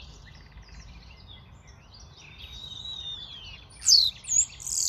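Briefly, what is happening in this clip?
Birds chirping and trilling over a steady low rumble.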